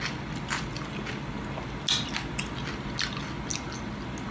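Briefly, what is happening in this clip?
A person chewing and crunching food close to the microphone: irregular sharp crunches and mouth clicks.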